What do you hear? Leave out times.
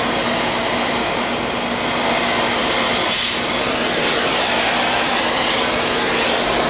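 Cutting torch burning through steel at the bottom of a snowblower's auger housing: a steady, continuous hiss of flame and cutting gas.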